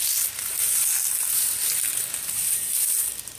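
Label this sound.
leaves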